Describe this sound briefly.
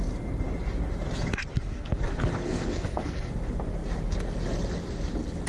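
Steady low rumble aboard a fishing boat with wind on the microphone, broken by a few sharp knocks.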